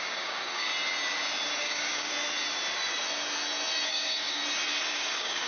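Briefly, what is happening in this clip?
Makita cordless track saw cutting through dense red oak.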